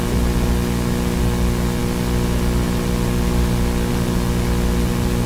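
Steady electrical hum with a faint hiss underneath, unchanging throughout. A brief short sound at the very start.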